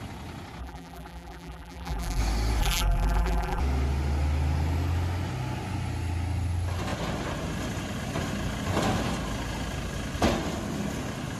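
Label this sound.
garbage truck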